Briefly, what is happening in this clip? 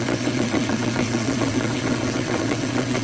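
Metal lathe running and turning a metal part with the tool cutting, stringy chips coming off: a steady mechanical hum, louder in patches.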